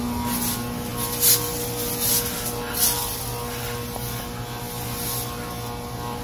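A steady low electrical-sounding hum with several even tones, with a few faint brief rustles on top.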